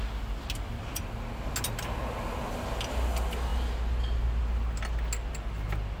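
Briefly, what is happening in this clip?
Socket wrench turning bracket bolts on a truck diesel engine.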